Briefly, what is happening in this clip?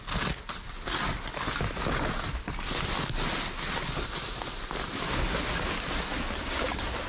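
Rummaging through discarded goods in a dumpster: continuous rustling and crinkling of bags and packaging, with scattered clicks and knocks as items are handled.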